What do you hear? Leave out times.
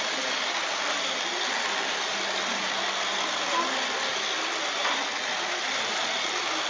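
Toy radio-controlled cars' small electric motors and plastic gears whirring steadily, with a faint high whine, as they drive and turn on a tiled floor.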